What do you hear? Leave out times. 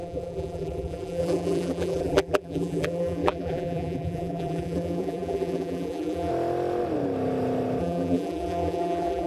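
A demolition derby car's engine blaring through open exhaust stacks on the hood, revving up and falling back over and over as the car drives.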